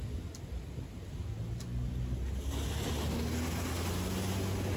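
Ocean surf rolling in and breaking against shoreline rocks, swelling into a loud rushing hiss from about two seconds in as a wave crashes and sprays. Wind rumbles on the microphone.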